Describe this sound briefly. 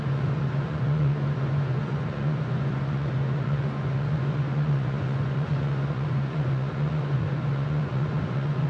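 Steady drone of a laminar-flow safety cabinet's blower running: an even rush of air noise over a constant low hum, with a faint steady whine above it.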